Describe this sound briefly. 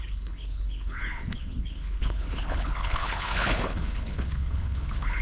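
Water splashing and trickling as a cylindrical woven bamboo fish trap is dragged and lifted through shallow canal water.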